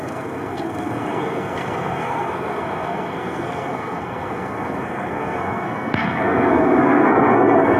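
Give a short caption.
Airliner engine noise.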